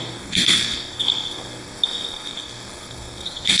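Computer mouse clicking: two clicks about half a second in, a couple of faint ones in the middle, and a quick run of clicks near the end.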